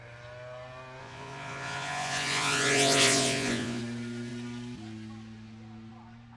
moto grand prix free practice three ... copse corner ... dpa 4060s to Zoom H5 ...